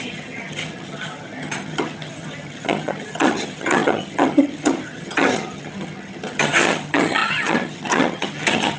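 A cat pushing and pawing at the closed metal wire door of a plastic pet carrier, rattling it in a quick irregular series of clicks and knocks that start about three seconds in and grow busier toward the end.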